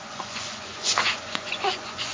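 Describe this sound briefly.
Newborn baby making a few faint short squeaks, each falling in pitch.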